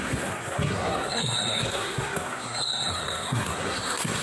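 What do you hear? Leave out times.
Table tennis balls clicking off tables and bats in a large sports hall, with squeaking shoes on the hall floor and a murmur of voices throughout.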